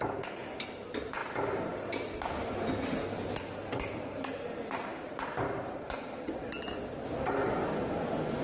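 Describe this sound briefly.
Large knife cutting a barracuda into steaks on a wooden chopping block: repeated, irregular knocks and clinks as the blade goes through the fish and strikes the block.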